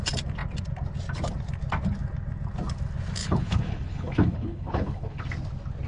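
Handling noise from a GoPro camera pushed into a mud crab's hole in mangrove mud: a steady low rumble with scattered knocks and scrapes.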